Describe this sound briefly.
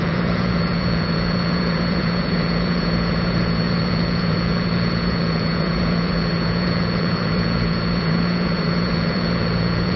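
Cessna 182 Skylane's piston engine and propeller droning steadily in flight, heard inside the cabin, with a thin high steady whine over it.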